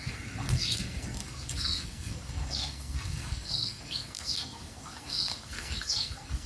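A small bird chirping faintly, short high chirps about once a second, with a few crisp crackles of banana leaf being folded by hand.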